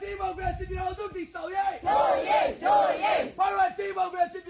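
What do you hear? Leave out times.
Crowd of protesters chanting slogans in unison: short shouted phrases repeated in a steady rhythm, with fists raised.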